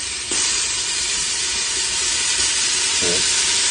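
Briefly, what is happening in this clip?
Curry paste, curry powder and jeera mixed with water, frying in hot grapeseed oil in a stainless steel pot: a steady sizzle, with the pot being stirred and short squeaks from time to time.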